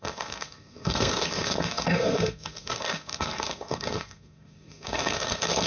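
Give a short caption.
Clear plastic packaging bags crinkling and rustling as they are handled and cut open with a utility knife, in stretches broken by short pauses.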